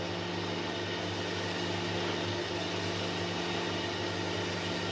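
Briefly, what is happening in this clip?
Pegas fine-cut bandsaw running with a steady hum.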